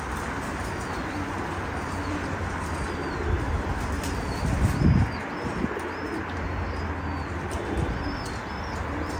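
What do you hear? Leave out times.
Domestic pigeons cooing in their lofts, with small birds chirping faintly and high above them.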